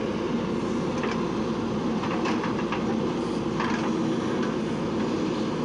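JCB 3DX backhoe loader's diesel engine running steadily under load as the backhoe digs soil, with a few faint knocks along the way.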